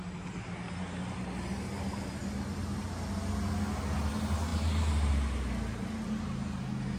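Road traffic: a car's engine and tyres passing close by, swelling to a peak about four to five seconds in and then fading.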